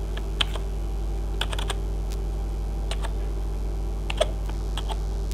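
Computer keyboard keys pressed one at a time, slowly and irregularly at about one a second, as an IMEI number is typed in digit by digit. The clicks are faint, over a steady low hum.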